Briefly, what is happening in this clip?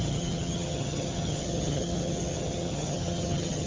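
Pressure washer running steadily with a motor hum while its wand sprays a jet of water onto a car's bodywork, rinsing it off. There is a hissing spray throughout.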